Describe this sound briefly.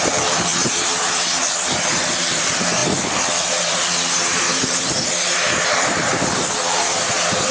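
Honeywell Garrett TPE331 turboprop of a de Havilland DHC-3 Otter running at ground idle with the propeller turning.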